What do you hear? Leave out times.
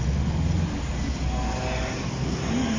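Road traffic: cars driving past on a city street as a steady rumble.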